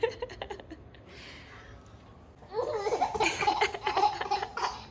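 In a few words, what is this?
laughter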